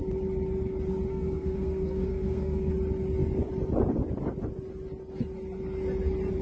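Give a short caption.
Steady engine drone: a constant mid-pitched hum over a low rumble, with wind noise on the microphone.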